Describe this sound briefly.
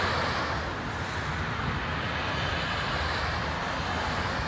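Street traffic noise, with cars passing by in slow swells.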